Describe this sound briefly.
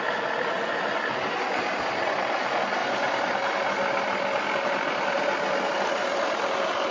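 Battery-powered Wacky Washer toy washing machine running: its small motor whirs steadily as it spins the drum, and the plastic body rattles as the toy shuffles and turns on its feet.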